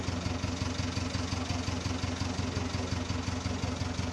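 A steady low drone with rapid, even pulsing, mechanical in character, that keeps on without change.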